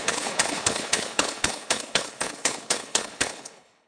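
DPMS Panther Arms Anvil AK-47 rifle fired in a rapid string of about fourteen shots, roughly four a second. The shots stop about three and a half seconds in and the echo dies away.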